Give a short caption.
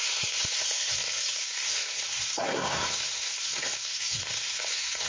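Diced pork, cabbage and carrots sizzling steadily in a hot stainless steel pot, stirred with a metal utensil that clicks and scrapes against the pan.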